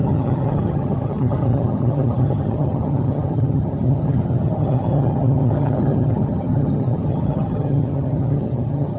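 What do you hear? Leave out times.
Intermodal container freight train passing close by, a steady rumble of its wheels on the rails heard through the glass of a car, swelling briefly a couple of times.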